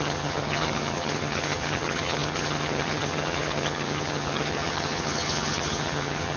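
Steady traffic noise of a wet city street in the rain, a constant rush with a few faint light ticks.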